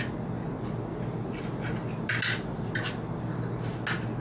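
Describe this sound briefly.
Spoon and fork clinking and scraping against a plate while eating: about seven sharp clinks.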